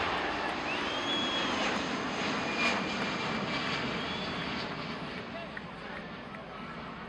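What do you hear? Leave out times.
Boeing C-17 Globemaster III's four turbofan engines during a low flypast.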